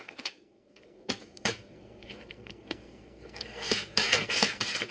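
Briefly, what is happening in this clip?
Zucchini being sliced on a white plastic mandoline-style slicer.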